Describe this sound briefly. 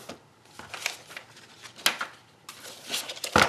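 Paper sheets and plastic-sleeved craft packs being handled on a table: rustling and crinkling, with several sharp taps and slaps as packs are moved and set down.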